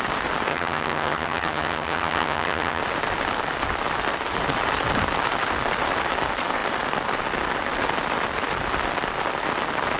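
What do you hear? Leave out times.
Steady rain falling on an umbrella overhead and on waterlogged ground, an even hiss with a low rumble underneath.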